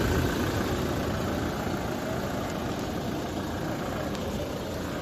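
Toyota Fortuner's 2.8-litre four-cylinder diesel engine idling steadily, heard close up with the bonnet open.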